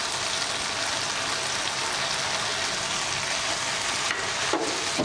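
Chicken and freshly added vegetable strips frying in oil in a nonstick pan: a steady, soft sizzle, with a silicone spatula stirring and a couple of short clicks against the pan near the end.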